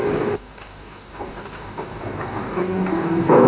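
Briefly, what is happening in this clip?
Aircraft-factory assembly-shop noise: scattered metallic knocks and clanks.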